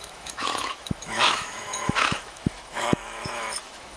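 A dog right at the microphone making breathy huffs and snuffles, with several short sharp knocks in the second half.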